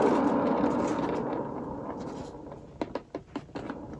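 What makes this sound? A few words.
hairdryer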